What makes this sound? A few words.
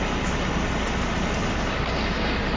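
bus engine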